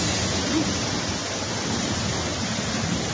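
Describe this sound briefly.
Heavy storm surf surging and breaking against a seafront building, a continuous rush of churning water and spray.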